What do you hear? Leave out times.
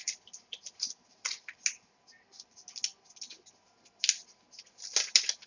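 Plastic packaging crinkling and rustling in short, irregular bursts as it is pulled off a laptop charger.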